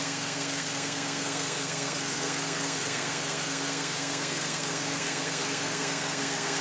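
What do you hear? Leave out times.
1985 Wood-Mizer LT-30 band sawmill running, its engine held at a steady speed while the band blade saws through a log.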